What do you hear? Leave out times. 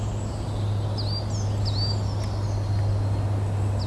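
Woodland songbirds singing and calling.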